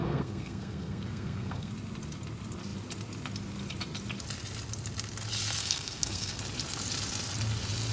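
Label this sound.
frying pan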